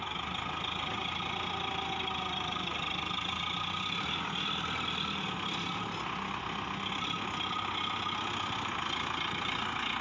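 Sonalika DI-60 tractor's diesel engine running steadily as it pulls a trolley heaped with sand through loose sand.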